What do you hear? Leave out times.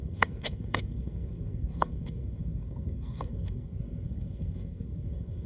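Large kitchen knife cutting a cucumber on a wooden chopping block: irregular sharp chops and knocks of the blade through the cucumber onto the wood, a few of them louder.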